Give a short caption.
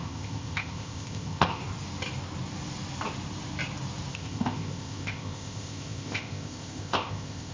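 Chopped rooster pieces sizzling in hot oil in a large wok, with a metal ladle scraping and knocking against the pan at irregular moments as they are stir-fried. The chicken is being fried to render the fat out of its skin.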